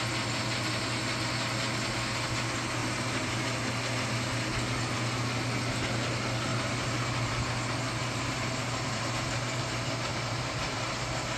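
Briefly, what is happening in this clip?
1918 Mulliner-Enlund metal lathe running under power with its chuck spinning, giving a steady mechanical whir over a constant low hum.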